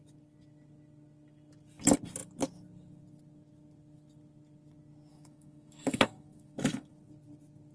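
Sharp clicks of small hobby tools, side cutters and pliers, snipping and handling a plastic model part: two clicks about one and a half seconds in and two more about five and a half seconds in, over a faint steady hum.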